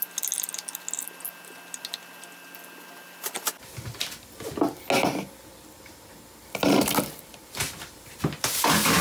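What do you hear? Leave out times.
Hands squeezing water out of firm tofu in a plastic bowl.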